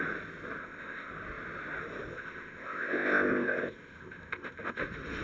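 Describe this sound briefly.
Fire hose nozzle flowing water onto a house fire during knockdown: a steady rushing spray that swells louder in short surges several times.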